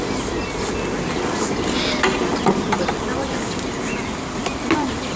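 A few sharp clicks or knocks, three of them louder, about one and a half seconds in, just after, and near the end. Underneath is a steady outdoor background with faint, distant voices.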